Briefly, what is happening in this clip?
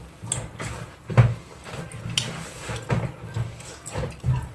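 Hands kneading soft, oiled yeast dough in a plastic bowl.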